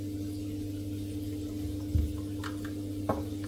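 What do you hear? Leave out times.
A few light plastic clicks and knocks as a small plastic controller box is pushed and slid against the cabinet wall onto its latch, over a steady low hum.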